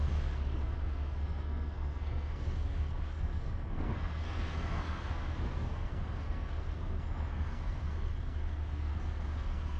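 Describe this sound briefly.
A car running with a steady low rumble.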